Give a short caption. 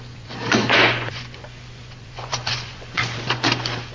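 Footsteps on a hard floor and a door being opened and shut.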